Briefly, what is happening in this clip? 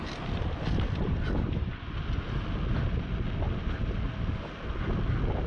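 Wind buffeting the microphone of a camera carried on a moving bicycle, an uneven low rumble that swells and eases.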